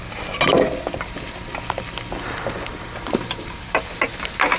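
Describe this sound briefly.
Steel colander and cooking pot clinking and knocking together as boiled ground provisions (green fig, sweet potato, eddoes) are tipped and scraped into the pot. The metal knocks are irregular.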